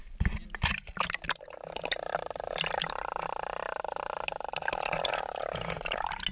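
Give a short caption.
A swimmer's action camera going under the sea: splashing at the surface.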